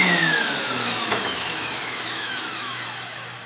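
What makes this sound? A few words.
vacuum cleaner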